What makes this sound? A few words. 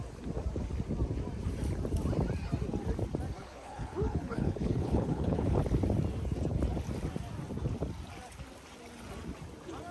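wind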